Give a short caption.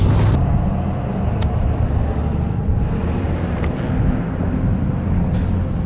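Motor vehicle running.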